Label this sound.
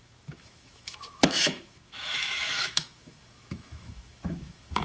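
rotary cutter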